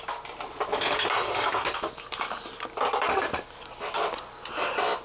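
Small hard clicks and taps as the split halves of a ground-down mica capacitor and a metal tool are handled on a wooden workbench. The taps are scattered, with a sharper one about a second in and a quick cluster around two and a half seconds in.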